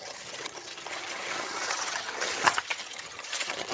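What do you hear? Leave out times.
Plastic-wrapped parts rustling and crinkling as they are lifted out of a cardboard box, with a few sharp knocks along the way.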